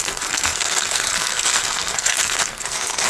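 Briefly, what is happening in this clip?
Plastic postal mailer crinkling steadily as it is cut open with a craft knife and pulled off a foil-wrapped parcel.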